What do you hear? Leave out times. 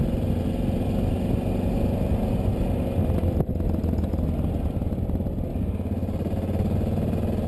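Motorcycle ridden on the road, heard from the rider's helmet.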